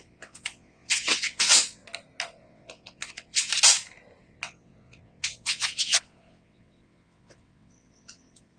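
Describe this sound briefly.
Small magnetic balls clicking and snapping against each other as rows of them are pressed onto a built-up block, in quick runs of sharp clicks.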